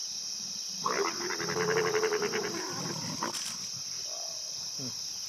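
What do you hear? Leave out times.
Leopards growling during mating.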